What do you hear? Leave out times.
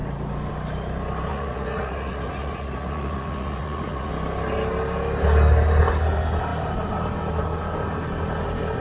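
A motor vehicle running.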